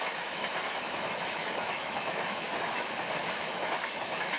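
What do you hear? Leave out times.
Express train of LHB passenger coaches passing close by at speed: a steady, loud rush of wheel and rail noise as coach after coach goes by.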